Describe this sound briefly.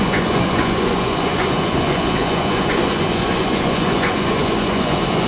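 Merseyrail Class 507/508 electric train running at a station platform.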